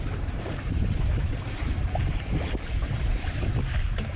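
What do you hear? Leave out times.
Wind rumbling on the microphone over sea water washing against a boat, with a few short knocks.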